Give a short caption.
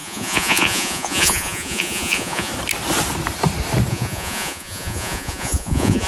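Handling noise on a plastic fishing kayak.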